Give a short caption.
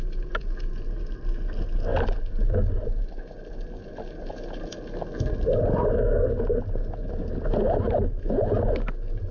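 Underwater sound picked up through an action-camera housing on a speargun: water swirling and rustling over the housing as the diver shifts, with scattered sharp clicks and knocks.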